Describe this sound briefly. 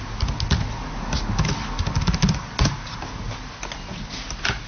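Typing on a computer keyboard.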